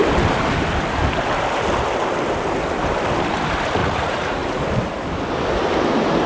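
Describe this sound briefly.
Rushing whitewater churning around a canoe running a rapid, with wind buffeting the microphone.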